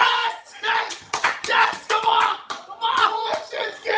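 A few sharp hand claps, about a second in, among loud excited voices.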